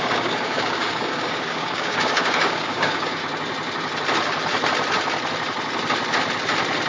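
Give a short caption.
A small vehicle's steady, rapid mechanical rattle and clatter as it rides along.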